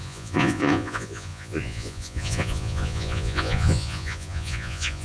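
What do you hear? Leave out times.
Two schnauzers chewing and licking live black soldier fly larvae off concrete: a run of small wet smacks and crunchy clicks.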